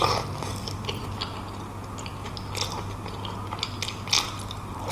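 Close-miked biting and wet chewing of soft beef shank meat and tendon, heard as many short, scattered wet clicks and smacks from the mouth.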